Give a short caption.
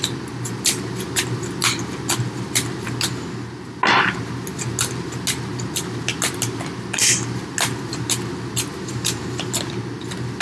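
Tarot cards being shuffled by hand: soft, irregular clicks and riffles of card against card, with a few louder snaps as the deck is squared, over a low steady hum.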